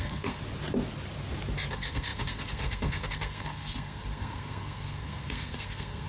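Pencil scratching faintly on drawing paper in short strokes, with two light taps about half a second apart near the start.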